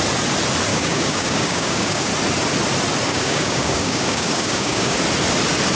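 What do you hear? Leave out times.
Mountain creek rushing steadily over rocks.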